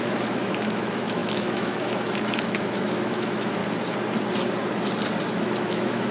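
Steady room hum with a low mechanical drone, and scattered light clicks and crackles from wooden chopsticks working crisp tempura on a plate, mostly in the first half and again near the end.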